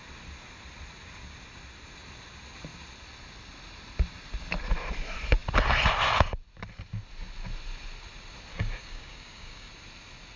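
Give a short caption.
Steady rushing of a waterfall plunging into a canyon.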